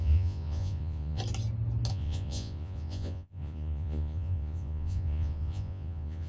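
Metal fork clicking and scraping against a steel plate while instant noodles are twirled up for eating, with a cluster of sharp clicks about one and a half seconds in. A steady low hum runs underneath.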